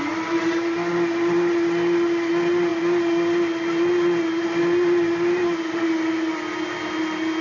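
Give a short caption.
Two countertop blenders, a Blendtec on its liquify cycle and a Cuisinart, running together on frozen berries, mango and ice, making a steady motor whine.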